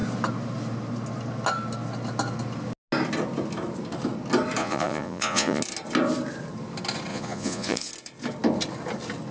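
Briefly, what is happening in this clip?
Hand ratchet wrench clicking in spells as old skid-plate bolts on a truck's underside are worked loose, with scattered metallic clinks.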